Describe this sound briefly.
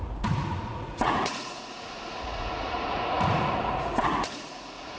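Racquetball rally practice: the racquet cracks against the ball and the ball smacks off the wall and bounces on the hardwood floor, a string of sharp, irregular impacts that echo around the enclosed court.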